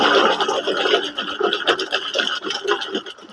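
A hand churning detergent water in a metal basin, whipping it into suds: irregular sloshing and fizzing, growing quieter toward the end.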